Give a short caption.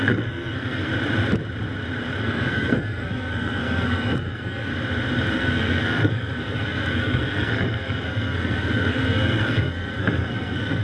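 Car driving along a road, picked up by a camera mounted low on the outside of the car: a steady rumble of tyre and road noise, with wind buffeting the microphone.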